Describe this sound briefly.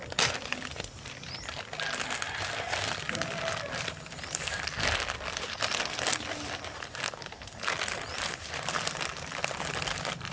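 Plastic courier mailer crinkling and crackling as hands squeeze, pull and tear it open.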